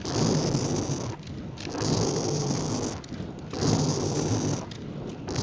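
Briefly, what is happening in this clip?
Inline skate wheels rolling over coarse asphalt.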